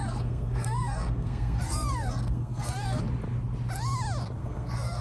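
A 16-day-old British Shorthair kitten mewing repeatedly, about once a second. Each thin, high mew rises and falls in pitch. A steady low hum runs underneath.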